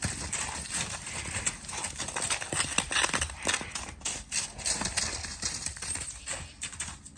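Horses' hooves striking packed snow and frozen dirt as the horses trot and canter loosely around a paddock. The hoofbeats are irregular and grow fainter near the end as the horses move off.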